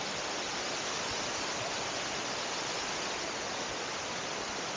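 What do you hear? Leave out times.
Water of a rocky river rushing and splashing down small cascades close by, a steady, even rush with no let-up.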